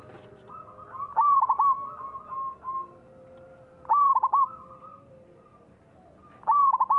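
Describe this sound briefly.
Zebra dove (perkutut) cooing.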